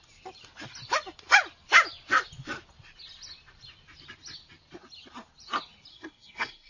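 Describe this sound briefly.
Wild animal calls and birdsong. It opens with a run of low repeated calls.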